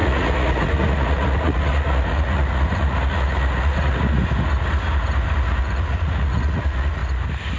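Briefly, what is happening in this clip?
Diesel freight trains: a double-stack intermodal train passes close with a steady rumble and wheel clatter.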